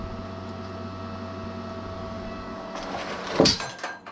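A steady machine hum with several fixed tones, then about three and a half seconds in a short loud scraping clatter as something is handled.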